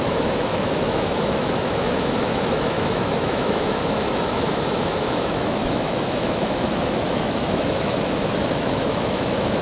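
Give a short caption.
Steady rushing of a river waterfall pouring over a rocky weir.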